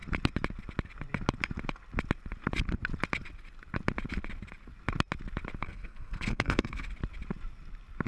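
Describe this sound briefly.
Mountain bike riding fast down a rocky trail: a continuous clatter and rattle of the tyres and bike over loose stones, dense irregular knocks over a steady low rumble.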